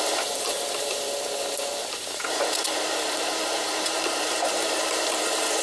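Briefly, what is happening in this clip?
Pestiño dough strips deep-frying in hot oil in a pan: a steady sizzle, with a few sharp clicks of wooden spatulas against the pan as the pieces are turned.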